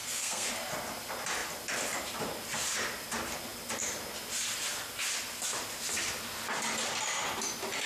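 Irregular knocks and clatters of things being handled at a kitchen counter. Near the end comes a louder, deeper thud as a glass-paned wooden door is pulled shut.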